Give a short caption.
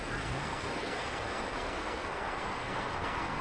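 A car driving slowly through a shallow ford, its tyres splashing and sloshing through running water, with a faint engine hum underneath and a few bird chirps.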